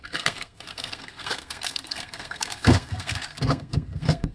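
Plastic electrical boxes, parts and their plastic bags being handled on a wooden workbench: rustling and crinkling with quick clicks, a heavier knock about three seconds in and several more knocks near the end.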